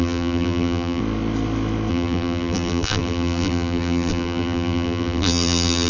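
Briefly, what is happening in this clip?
Steady low mechanical hum.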